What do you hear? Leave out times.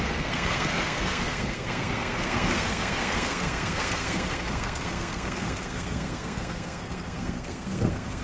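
Heavy rain pelting the windscreen and cab of a MAN TGX semi-truck, heard from inside the cab, with the diesel engine and tyres on the wet road running low underneath.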